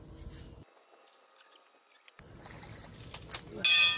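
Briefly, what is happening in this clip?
Water sloshing and splashing beside a boat as a large catfish is hauled over the side.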